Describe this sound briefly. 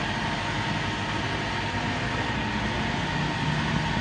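Tracked combine harvester's diesel engine running steadily as the machine creeps down loading ramps, with a steady whine over the drone.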